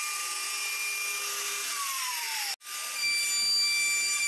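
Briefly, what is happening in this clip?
CNC router spindle running at a steady high-pitched whine while its bit routes grooves into a wooden door panel, with the hiss of the cut.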